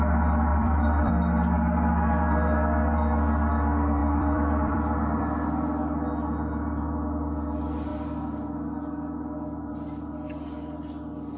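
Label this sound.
gong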